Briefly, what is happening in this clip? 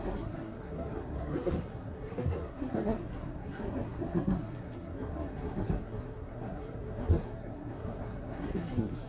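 Running sound inside a JR East KiHa 110 diesel railcar, its DMF14HZA diesel engine running under way, heard from the passenger cabin. A steady low rumble of engine and wheels on rail is broken by irregular knocks of the wheels over rail joints.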